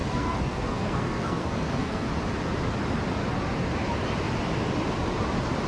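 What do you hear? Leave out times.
Steady rush of ocean surf on a sandy beach, with wind buffeting the microphone.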